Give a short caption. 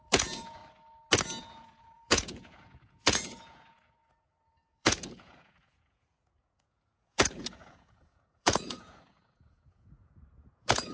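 Bushmaster XM15-E2S AR-15 firing 5.56 rounds semi-automatically.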